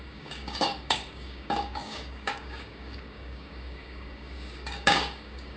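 A utensil clinking and scraping against a pressure cooker as cooked biryani rice is scooped out: several sharp clinks, the loudest about four and a half seconds in.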